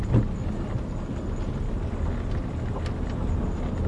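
Land Rover Discovery engine and drivetrain rumbling steadily, heard from inside the cabin as it drives slowly in second gear in low range, with a brief knock about half a second in.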